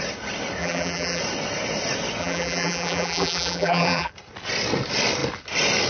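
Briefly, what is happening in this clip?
Traxxas TRX-4 RC crawler driven in repeated throttle bursts on gravel: its electric motor and gears whine up and down while the tyres scrabble and throw gravel.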